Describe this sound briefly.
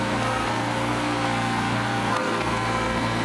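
Excavator engine running steadily at an even pitch while its bucket digs a trench in turf.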